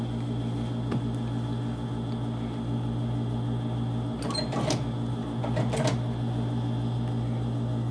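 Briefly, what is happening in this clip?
Industrial sewing machine's motor humming steadily while idle, with scattered clicks and a few short bursts of machine clatter.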